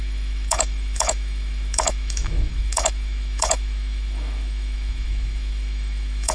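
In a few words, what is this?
computer mouse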